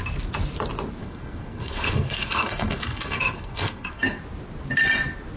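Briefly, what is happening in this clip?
Utensils clinking and tapping against dishes as sautéed zucchini is mixed and salted; many short strikes that ring briefly.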